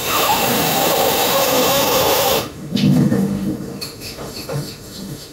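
Water running steadily from a tap, shut off about two and a half seconds in, then faint handling sounds.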